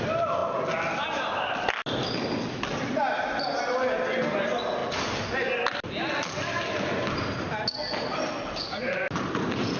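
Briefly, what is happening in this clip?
A basketball bouncing on a hardwood gym floor in live play, with sharp impacts now and then, over players' indistinct voices in a large gym.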